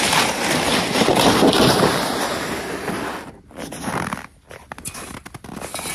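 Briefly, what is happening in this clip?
Hand ice auger drilling through lake ice.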